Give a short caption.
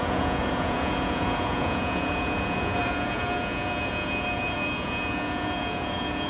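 Woodmaster four-spindle CNC copy shaper running: its high-speed cutter and sanding spindles whine in several steady tones over the noise of cutting and sanding wood.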